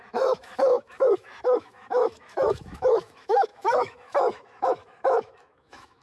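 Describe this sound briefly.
Young coonhounds, a black and tan and a redbone, barking treed at a raccoon up the tree.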